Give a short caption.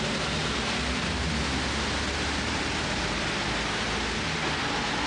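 City street traffic.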